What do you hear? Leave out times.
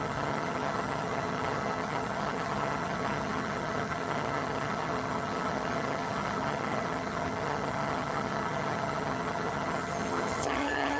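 A SunRail commuter train's diesel locomotive, an MPI MP32PH-Q, running at the platform with a steady hum.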